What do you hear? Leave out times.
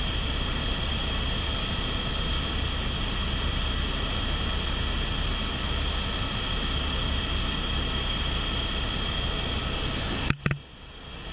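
Cabin noise of an Airbus AS350 (H125) single-engine turbine helicopter in cruise: a steady low rotor rumble with a steady high whine.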